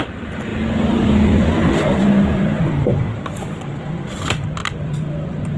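Handling clicks as the optical DVD drive is pried loose and slid out of an Asus X455L laptop's drive bay: several short, separate plastic-and-metal clicks and taps over a steady low hum.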